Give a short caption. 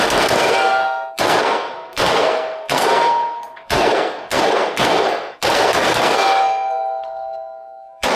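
5.56 semi-automatic AR-style rifle (Daniel Defense DD4 RIII) firing.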